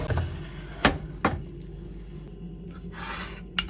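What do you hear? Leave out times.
Dishes and cutlery clinking and scraping.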